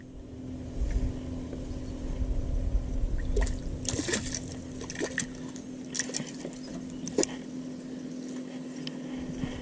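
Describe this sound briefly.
A hooked crappie splashing and thrashing at the water's surface as it is reeled in.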